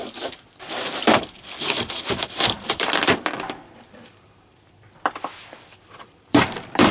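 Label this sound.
hammer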